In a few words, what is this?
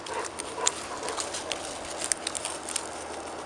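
footsteps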